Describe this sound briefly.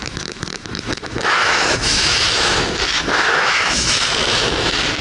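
Rapid fingernail tapping on a thin red plastic light filter held close to a binaural dummy-ear microphone: a dense, fast run of crisp clicks.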